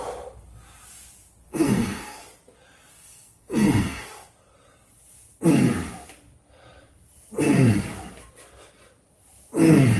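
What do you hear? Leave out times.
A man's heavy breathing under load during cinderblock squats.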